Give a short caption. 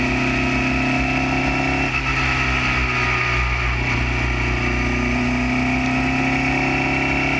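Formula Junior single-seater racing car's engine running hard under racing load, heard from the car's onboard camera.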